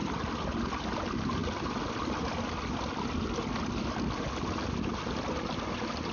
göhren, strandpromenade: wasserbecken - the city, the country & me: water basin, trick fountains
drain of a water basin
the city, the country & me: october 2, 2010